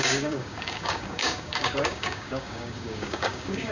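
Sharp clicks and knocks from a badminton stringing machine as its frame mounts are released and the freshly strung racket is taken off: a loud cluster of clicks at the start, then single scattered clicks.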